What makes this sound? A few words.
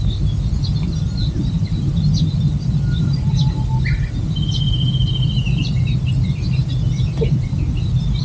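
bird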